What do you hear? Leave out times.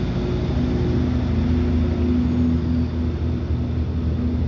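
Diesel multiple-unit express train idling at the platform.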